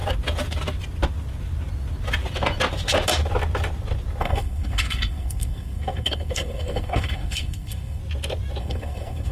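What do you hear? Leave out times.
Reassembly handling of a Tektronix TDS2024C oscilloscope: scattered clicks, knocks and scraping as the plastic case parts are fitted and a hand screwdriver drives screws into the rear housing, over a faint low hum.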